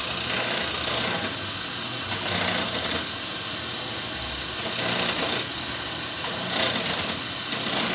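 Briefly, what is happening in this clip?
Homemade camshaft grinder running: its electric motor spins an abrasive wheel that grinds a steel camshaft lobe with a loud, harsh grinding hiss.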